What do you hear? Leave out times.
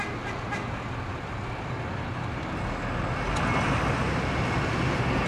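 Jet aircraft engines running.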